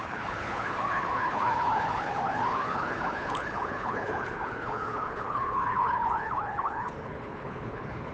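Emergency vehicle siren: a slow wail falling, rising and falling again over several seconds, overlaid by a fast yelping warble about four times a second. It stops suddenly about six and a half seconds in.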